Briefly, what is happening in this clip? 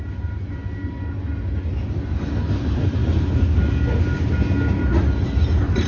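Freight cars of a Norfolk Southern train rolling past close by.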